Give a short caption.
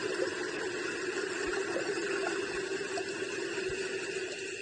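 A steady mechanical hum, unchanging in level.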